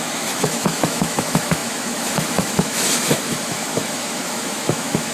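A brief kitten mew that cuts off at the very start, then faint, irregular soft taps, several a second for about three seconds and a few more near the end, over a low hiss.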